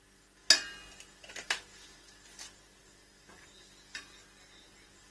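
A few sharp clinks and taps from a metal spoon against a stainless steel mixing bowl. The loudest, about half a second in, rings briefly, a second follows a second later, then fainter taps.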